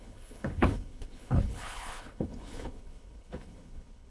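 A few light knocks and thumps spread out over a few seconds, with a brief rustle about two seconds in: someone moving about and handling things in a small room.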